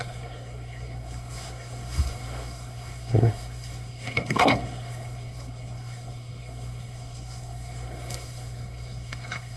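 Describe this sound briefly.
Small clicks and knocks of clipper parts being handled and pressed into place.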